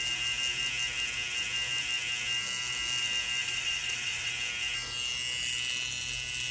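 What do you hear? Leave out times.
Tattoo machine buzzing steadily as it works on the skin, its pitch shifting a little now and then.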